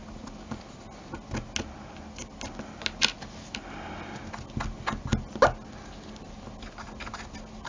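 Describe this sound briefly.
Cotton swab scrubbing and scraping a small plastic camera part, with irregular little clicks and scratches as the part is handled on a cutting mat.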